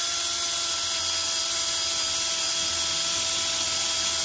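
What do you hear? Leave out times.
Milwaukee cordless drill spinning a rubber decal-eraser wheel pressed against a truck's painted body panel, rubbing off pinstripe decal. The steady motor whine and rubbing run continuously.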